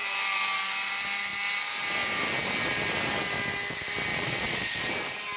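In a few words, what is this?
angle grinder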